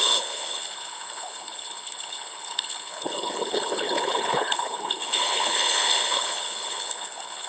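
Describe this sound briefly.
A scuba diver breathing through a regulator underwater, heard through the camera housing: a high hiss as air is drawn in.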